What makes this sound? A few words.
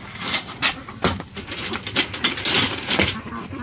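hand tool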